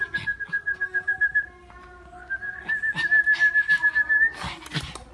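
A warbling whistle held on one steady high note for about two seconds, then again a little higher for about two seconds after a short break. A few short rustles or knocks follow near the end.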